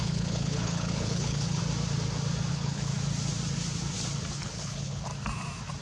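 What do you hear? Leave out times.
A low, steady motor hum, like a vehicle engine running nearby, over outdoor background noise.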